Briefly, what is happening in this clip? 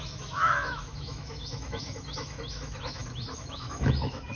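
Excited dogs during treat training.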